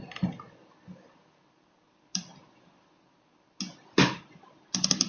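A few soft computer mouse clicks and keyboard keystrokes, spaced apart with near silence between, ending in a quick run of several keystrokes.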